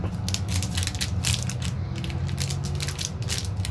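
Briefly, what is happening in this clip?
Trading card packs being opened and handled.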